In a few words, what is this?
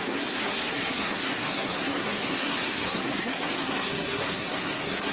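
freight train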